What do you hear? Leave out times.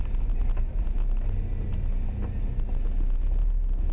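Car's engine and road noise heard from inside the cabin while driving slowly.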